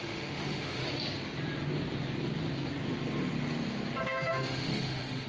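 Road traffic with a vehicle engine running, and one short vehicle horn toot about four seconds in, the loudest sound.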